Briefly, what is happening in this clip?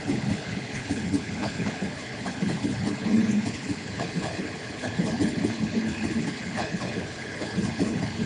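Train of green passenger coaches rolling past close by, a steady rumble with irregular clacks of the wheels over the rail joints. It fades away as the last coach passes and recedes.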